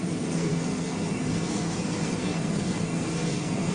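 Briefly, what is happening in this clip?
CNC mill running with a steady hum.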